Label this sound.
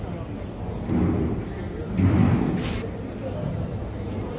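street ambience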